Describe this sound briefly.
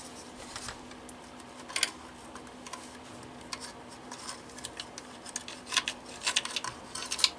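Scattered light clicks and knocks of hard plastic and metal telephone parts being handled as a Western Electric rotary desk telephone's housing, chassis and base plate are fitted back together.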